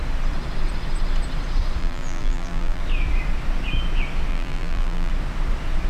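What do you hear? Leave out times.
Wind buffeting the microphone as a steady low rumble, with faint bird calls and trills in the background.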